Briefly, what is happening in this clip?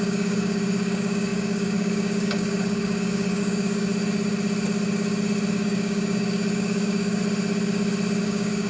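Snowtrac snowcat engine idling steadily, an even unchanging hum.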